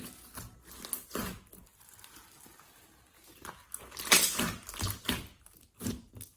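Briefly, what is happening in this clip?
Hands kneading and stretching a thick, glossy glitter slime: wet squelches and many quick sticky clicks and crackles as it folds and pulls apart.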